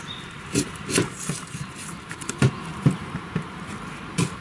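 Folding knife cutting a small new onion on a wooden cutting board: a few separate, irregularly spaced sharp taps of the blade against the board, the loudest about a second in.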